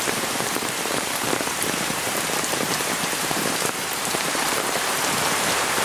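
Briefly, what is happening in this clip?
Heavy rain falling steadily.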